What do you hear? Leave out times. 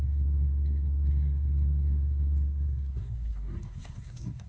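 Jeep Wrangler driving a dirt trail, its engine and drivetrain making a steady low drone, heard from inside the cabin.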